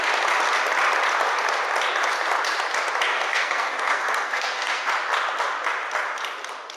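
A small crowd applauding, many hands clapping. It starts abruptly just after the start and dies down near the end.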